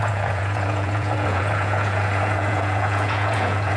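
A whole chicken deep-frying in hot oil in a pot, a steady crackling sizzle as it is lifted out with tongs, over a steady low hum.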